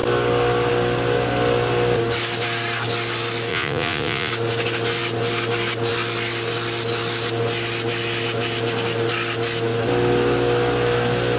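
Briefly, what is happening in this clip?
Bench buffer's cotton buffing wheel running with a steady motor hum while small metal parts are held against it for polishing.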